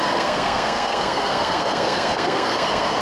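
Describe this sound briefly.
Shallow, rocky stream water running and splashing steadily around the wheels and boots as a dirt bike is pushed through it with its engine off, with a few small knocks.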